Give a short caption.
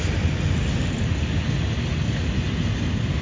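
Freight train passing: the diesel locomotive's multi-tone horn sounds a long blast, a short one and a final long one.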